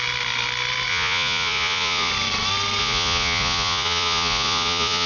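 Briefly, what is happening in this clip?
Die grinder rough-cutting inside the exhaust port of a Vortec cast-iron cylinder head: a steady high whine whose pitch sags and wavers as the bit is pushed into the metal and eased off.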